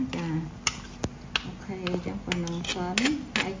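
A metal spoon clinking and scraping against a stone mortar and a ceramic bowl as pounded fish is scooped out: a quick, irregular series of sharp clicks.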